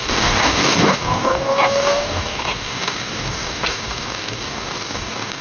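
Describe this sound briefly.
Minced beef and pork sizzling and crackling in a hot cast-iron Dutch oven over charcoal as it is stirred with a wooden spatula.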